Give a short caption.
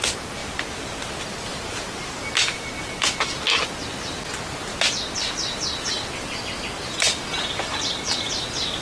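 Machete chopping into the fibrous trunk of a cây đao palm.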